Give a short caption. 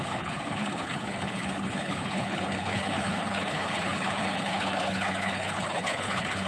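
Kubota rice combine harvester running as it cuts through standing rice: a steady low engine drone under the clatter of the machinery.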